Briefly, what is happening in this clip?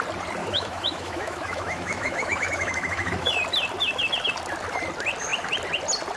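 Domestic canary singing: fast trills and chirps in short phrases that recur throughout, over a steady trickle of running water.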